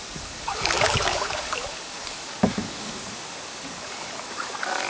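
Canoe paddle stroke through calm water, a swishing splash, followed about two and a half seconds in by a single sharp knock, with softer water dribbling sounds near the end.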